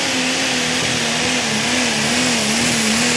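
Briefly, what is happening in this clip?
Ram diesel pickup's turbocharged Cummins engine at full throttle pulling a weight-transfer sled.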